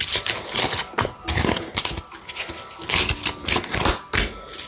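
Tarot cards handled by hand: a deck being shuffled with soft, irregular riffling and flicking, and a few sharper snaps as cards are laid on the table in the second half.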